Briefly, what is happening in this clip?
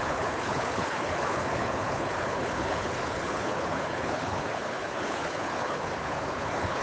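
Small sea waves washing steadily over a rocky shore, with some wind on the microphone.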